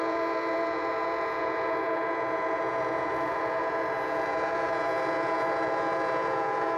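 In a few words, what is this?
train horn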